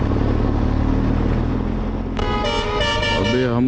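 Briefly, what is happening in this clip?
A Benelli TRK 502X's parallel-twin engine runs on the move, with steady wind and road noise.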